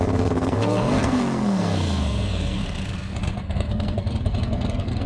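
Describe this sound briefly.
Twin-turbo big-block Chevy V8 in a C10 drag truck idling steadily.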